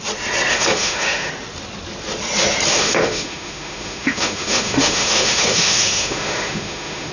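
Kitchen knife slicing an onion thinly on a wooden chopping board: a few separate crisp cuts with the blade scraping onto the wood, with short pauses between strokes.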